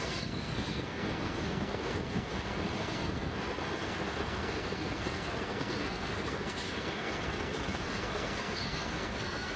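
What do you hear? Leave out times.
Loaded gravel hopper cars of a freight train rolling past close by: steel wheels running steadily on the rails, with a clatter of wheels over rail joints and brief high wheel squeals now and then.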